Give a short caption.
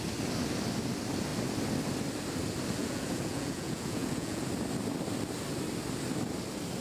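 Skywalker flying wing RC plane in flight, heard from its onboard GoPro: a steady rush of wind over the camera with the drone of the plane's motor and propeller.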